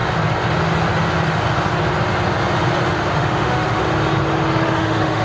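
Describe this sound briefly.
Claas Jaguar forage harvester chopping maize and blowing it into a trailer pulled by a John Deere 7R tractor: a loud, steady drone of engines and the chopper, with a thin high whine over it.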